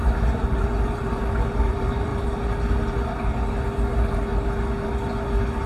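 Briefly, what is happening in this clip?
A steady background hum, one constant mid-pitched tone over a faint even hiss and low rumble.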